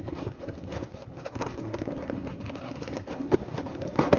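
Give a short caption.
BMW F10/F11 rear door trim panel being pressed and struck by hand onto the door, its plastic retaining clips knocking and snapping into place.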